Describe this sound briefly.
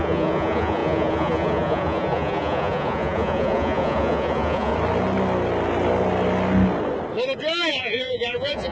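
Swamp buggy engine running under load as the buggy moves off.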